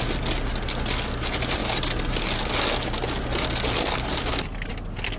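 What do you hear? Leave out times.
Crackly rustling of paper and food packaging being handled inside a car, over the steady low hum of the idling engine.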